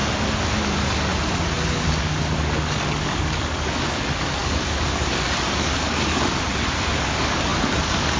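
Small waves breaking and washing on a sandy beach, with wind noise on the microphone. Under it a jet ski's engine hums, sinking slightly in pitch over the first few seconds and then fading as it runs out to sea.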